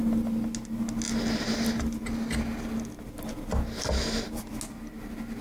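Light scraping and small clicks of a flat metal spatula working under eyeshadow pans in a plastic palette, prying at pans whose glue has been loosened with brush cleaner. A steady low hum runs under the first three seconds.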